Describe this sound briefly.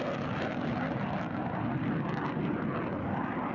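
Jet noise from an RAF Eurofighter Typhoon's two EJ200 turbofans as it flies a display. The sound is loud and continuous.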